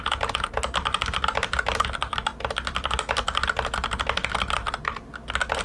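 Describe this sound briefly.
Continuous fast typing on a Logitech K835 TKL mechanical keyboard with TTC Red linear switches and OEM-profile ABS keycaps: a dense, crisp clacking of keystrokes with a few brief pauses. There is little spring ping or hollow case ring, but the keystrokes are somewhat noisier than Cherry Red switches.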